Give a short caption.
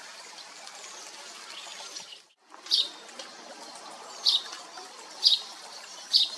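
Eurasian penduline tits calling.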